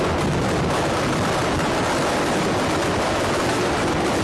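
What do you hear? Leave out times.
Firecrackers packed into a burning Dussehra Ravana effigy going off.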